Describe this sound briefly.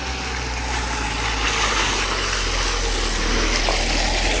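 Land Rover Freelander 2 and Mitsubishi Shogun Sport diesel 4x4s on street tyres driving one after the other up a muddy track.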